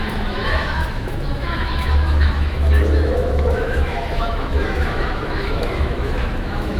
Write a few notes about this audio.
In the museum hall, Many students